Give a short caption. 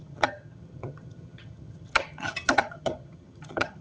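An LG refrigerator's condenser fan shroud assembly being worked out of its compartment by hand: a long run of irregular clicks, knocks and rubbing.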